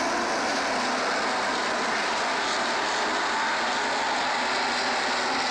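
A field of 305 sprint cars racing together on a dirt oval, their V8 engines making a loud, steady din.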